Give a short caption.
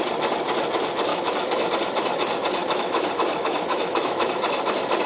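Toyota Super Jeans J34 sewing machine running at a steady speed, stitching through a thick stack of leather layers.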